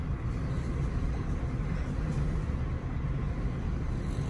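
Steady low rumble of a car's engine and tyres on the road, heard from inside the cabin while cruising at an even speed.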